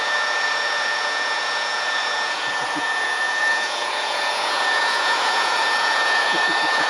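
Handheld hair dryer running steadily while drying a dog's wet coat: an even rush of air with a steady high whine. A brief click near the end.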